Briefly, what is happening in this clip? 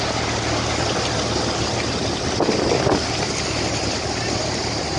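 Steady low hum of a moored Jadrolinija car ferry's engines running, with wind and harbour water noise underneath.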